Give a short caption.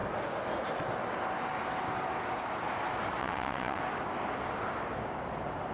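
Road traffic passing: lorries and cars on a main road give a continuous rush of tyre and engine noise. Faint engine tones rise out of it now and then as a lorry draws near.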